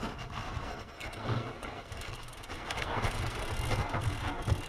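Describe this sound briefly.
Thrill Ravage 4.0 hardtail mountain bike riding down a dry dirt trail: knobby tyres rolling over dirt and leaf litter, with the bike rattling. The rumbling noise grows louder as it picks up speed.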